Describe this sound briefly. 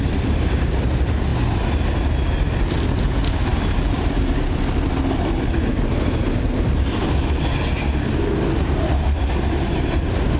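Freight train of autorack cars rolling past close by: a steady rumble and clatter of steel wheels on rail.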